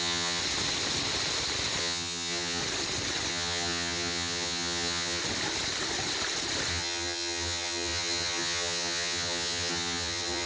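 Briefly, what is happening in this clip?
Heavy rain pouring steadily, an even dense hiss with no letup.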